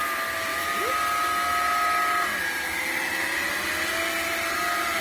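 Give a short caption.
Hoover Linx cordless stick vacuum running with its brush roll spinning.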